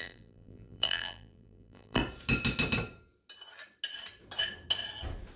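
Metal utensil clinking and scraping against a frying pan and a metal bowl while browned ground turkey is scooped out of the pan, leaving its juice behind. A series of sharp clinks, bunched most closely around the middle.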